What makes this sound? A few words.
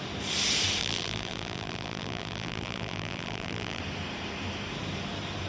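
bus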